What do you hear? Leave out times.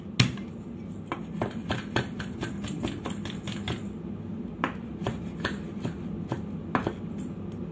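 A cleaver chopping garlic on a wooden cutting board.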